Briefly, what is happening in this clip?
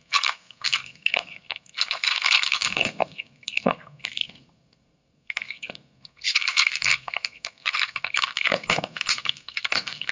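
Leopard chewing and biting raw meat, close up: irregular clusters of crunches and wet bites.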